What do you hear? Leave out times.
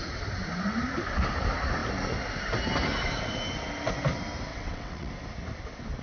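Bombardier Flexity 2 tram running past on its rails.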